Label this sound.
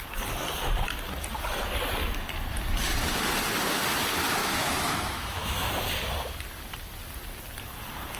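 waves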